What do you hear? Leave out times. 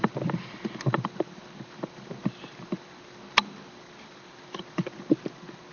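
Handling noise from a webcam being moved and turned.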